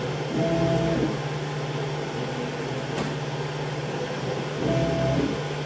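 Homemade CoreXY 3D printer's stepper motors whining through two short moves of the print head, about half a second in and about four and a half seconds in, over the steady hum of the printer's fans, with a faint click between the moves.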